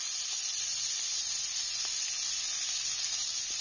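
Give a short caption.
Chopped fenugreek (methi) leaves going into hot oil with fried garlic in a kadhai.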